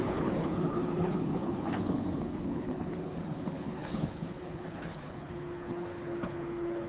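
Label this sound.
rack railway railcar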